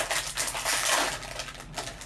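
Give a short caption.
A foil blind bag crinkled and torn open by hand.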